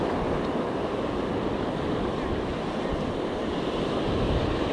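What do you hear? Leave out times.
Surf washing in around the shoreline, with wind buffeting the microphone.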